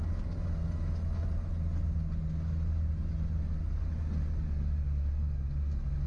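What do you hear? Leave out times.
Suzuki Jimny 4x4's engine running steadily while driving, a low drone whose pitch drifts a little.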